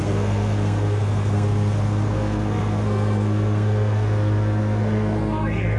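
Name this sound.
mower engine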